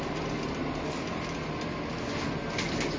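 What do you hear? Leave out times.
Interior of a Scania N230UD double-decker bus on the move: its 9-litre five-cylinder diesel and drivetrain running under a steady rumble of road noise, with a faint whine that slowly rises and falls in pitch as the bus speeds up and slows. A few brief rattles from the body and fittings.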